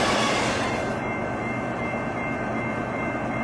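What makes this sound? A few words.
train horn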